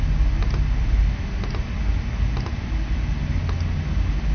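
Computer mouse clicking: short sharp clicks about once a second, several in quick pairs, over a steady low hum.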